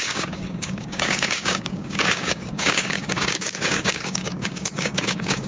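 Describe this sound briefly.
Handling of clear plastic storage boxes: close-up tapping, clicking and scraping of plastic on a hard surface.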